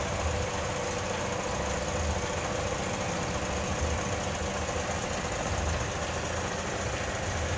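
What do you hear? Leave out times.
Car wash machinery running steadily: a motor's uneven low rumble under a constant hiss.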